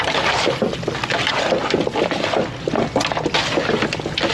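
Hands massaging curry seasoning into raw goat meat, a dense run of crackles and clicks.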